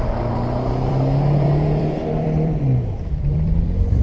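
A distant off-road vehicle's engine revving as it drives through muddy water. The engine note climbs steadily, drops about two to three seconds in, then climbs again.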